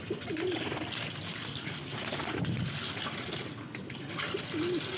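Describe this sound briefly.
Domestic pigeons cooing over and over.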